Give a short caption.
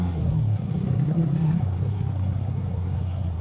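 Motorcycle's single-cylinder engine, a Yamaha R15 V3's, running steadily while riding.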